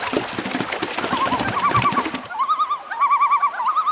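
Splashing and flapping on water for the first couple of seconds. Then a repeated warbling animal call, short wavering trills coming in quick phrases, which carries on to the end.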